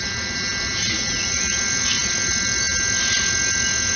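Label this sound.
insects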